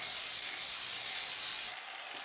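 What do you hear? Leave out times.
Power sander with a round sanding disc running and grinding along pine pallet-wood legs, a steady hissing scrub.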